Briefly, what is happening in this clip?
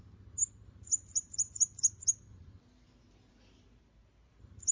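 Red-headed flowerpecker (kemade kepala merah) singing.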